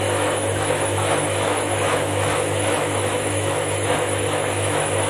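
Candy front-loading washing machine tumbling a load of bedding during its wash: a steady motor hum with the swishing of the wet load turning in the drum.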